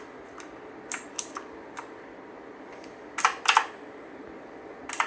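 Keys of a Havit HV-KB378L mechanical keyboard being pressed one at a time, giving faint scattered clicks at an uneven pace, with a louder pair of clacks about three seconds in and another near the end.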